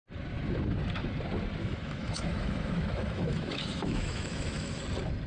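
Steady wind and water noise around a small boat on open sea, with one sharp click about two and a half seconds in.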